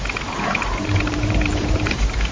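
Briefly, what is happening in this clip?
Soldering iron reflowing joints on a circuit board with fresh solder.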